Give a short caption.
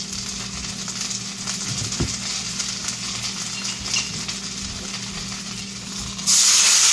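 Food sizzling and frying in a hot pan.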